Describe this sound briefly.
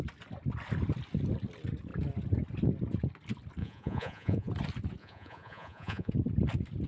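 Wind rumbling on the microphone in uneven gusts aboard a wooden outrigger fishing boat, with a few faint words now and then.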